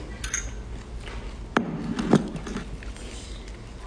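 A spoon clinking against a small ceramic bowl, then the bowl set down on a wooden board with two knocks about halfway through.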